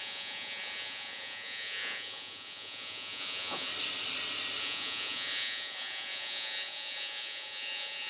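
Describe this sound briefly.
Table saw running, its blade cutting through thick plywood several times. The high hiss of the cut drops away between passes while the blade spins on.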